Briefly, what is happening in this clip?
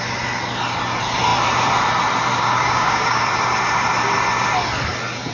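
A small motorised workshop tool running steadily with a rushing noise, rising and easing a little as it works.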